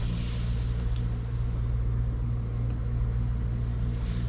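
Steady low electrical or mechanical hum with a few fixed low tones, unchanging throughout.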